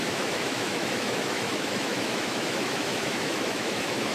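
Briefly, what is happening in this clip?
Stream water rushing over rocks in a small cascade: a steady, loud rush of water.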